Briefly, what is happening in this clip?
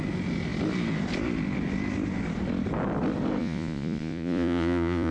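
Dirt bike engine heard from the rider's helmet, running hard and revving up and down as the bike rides over rough track.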